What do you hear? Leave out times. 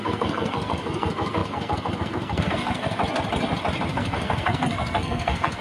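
Single-cylinder diesel engine of a công nông farm tractor running steadily at idle, a rapid, even chugging.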